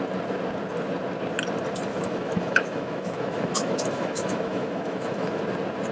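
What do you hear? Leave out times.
A knife and metal tongs carving a roast pheasant on a plastic cutting board.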